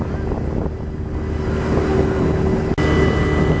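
A boat's engine running steadily under a haze of wind and water noise, with a sudden brief drop in the sound about three seconds in.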